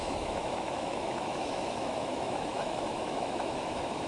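Shallow river water running steadily over rocks.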